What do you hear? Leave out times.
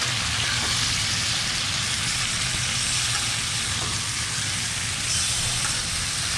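Fish and potato pieces frying in hot oil in an iron kadai, a steady sizzling hiss, stirred now and then with a spatula.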